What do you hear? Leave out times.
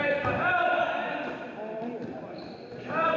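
Basketball bouncing on a gym floor during play, with sharp impacts scattered through, and voices of players and spectators echoing in a large hall.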